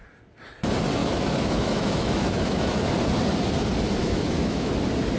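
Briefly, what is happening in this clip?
Rushing water of a mountain creek cascade.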